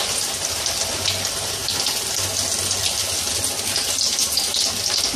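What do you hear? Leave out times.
Batter-coated potato bondas deep-frying in hot oil in a kadai: a steady sizzle dotted with small crackles and pops.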